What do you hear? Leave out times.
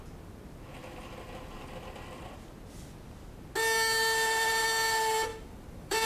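Battery-operated 1970s Rico Pegaso toy truck.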